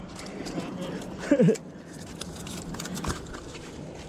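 Spinning reel and rod handled as a hooked fish is reeled up: scattered light clicks and handling noise. A short rising-and-falling vocal exclamation comes about one and a half seconds in.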